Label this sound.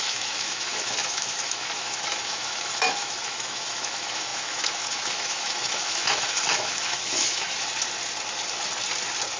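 frying pan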